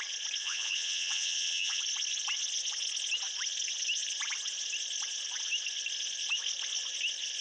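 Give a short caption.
Night chorus of insects and frogs: a steady high-pitched trill.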